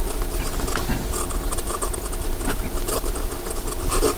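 Broad fountain pen nib writing cursive on notebook paper: faint, uneven scratching of the nib across the page, with just a hint of feedback from an otherwise very smooth, wet-writing nib.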